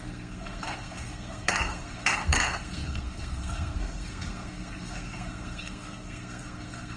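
A cat lapping from a small saucer, with soft wet clicks, faint under a steady low hum. About one and a half to two and a half seconds in there are three short, louder noises, likely the saucer knocked or scraped on the wooden floor.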